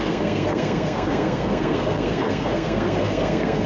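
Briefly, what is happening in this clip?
Newtec Celox-P-UHD optical potato sorting machine running, with small potatoes clattering off its conveyor into a steel hopper over a steady mechanical rumble.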